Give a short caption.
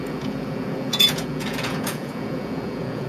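Coins fed one at a time into a vending machine's coin slot, each dropping through the coin mechanism with a sharp click.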